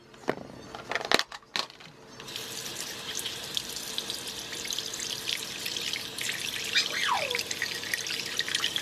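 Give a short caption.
Bathroom sink tap running into the basin.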